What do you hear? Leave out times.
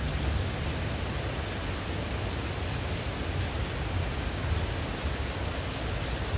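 Heavy tropical rain falling steadily on the ground and roofs, a dense even hiss.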